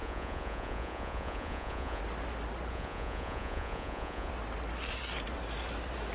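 Steady rush of flowing creek water with a low rumble underneath, and a brief, louder burst of noise about four and a half seconds in.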